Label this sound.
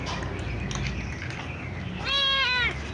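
cat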